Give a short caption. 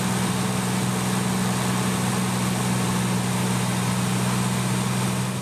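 Steady drone of an aircraft engine in flight.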